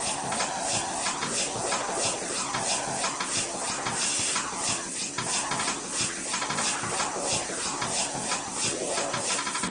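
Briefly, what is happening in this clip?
App-made rhythmic remix of sampled sounds: short clips chopped and repeated at a fast, even beat.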